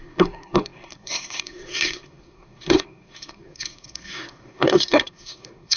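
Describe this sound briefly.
Loose stony dirt and chips of schist being scraped and shifted by hand while a detector target is dug out: a run of short, irregular scrapes and clicks of grit and stones.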